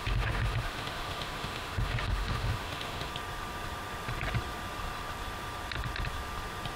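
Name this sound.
computer keyboard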